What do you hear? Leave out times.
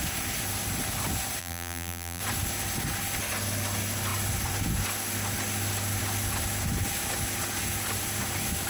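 Pressure washer blasting a wet stone patio: a steady hiss of the water jet, with the machine's motor humming underneath.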